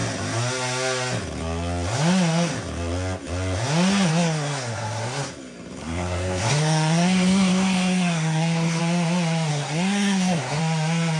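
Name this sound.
chainsaw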